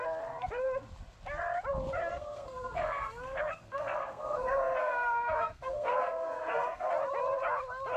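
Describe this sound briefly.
A pack of rabbit hounds baying and howling on a rabbit's trail, several dogs giving voice at once with calls overlapping almost without a break.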